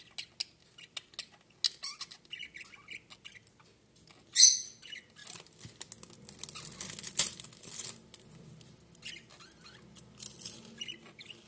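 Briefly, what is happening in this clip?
Pair of budgerigars chattering quietly, a scatter of quick chirps, clicks and squeaks.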